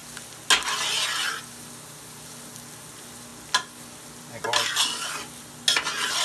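Metal spoon stirring a thick roux with onions and bell peppers, scraping across the bottom of an aluminum pot in three strokes with sharp clinks of spoon on metal, over a steady low sizzle as the roux cooks.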